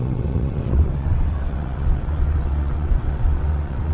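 Steady low rumble of a car driving on a city road, engine and tyre noise heard from inside the cabin.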